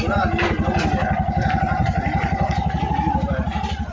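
A small engine idling with a rapid, even putter that stays steady throughout. A faint, steady higher whine runs over it from about a second in.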